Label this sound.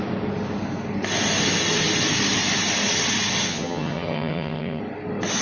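laser welder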